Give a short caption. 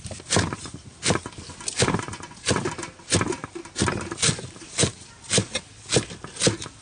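Large kitchen knife chopping vegetables on a thick wooden board.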